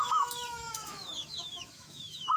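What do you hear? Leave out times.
Caged zebra dove (perkutut) singing.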